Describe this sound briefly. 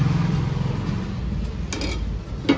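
Dishes clinking a few times.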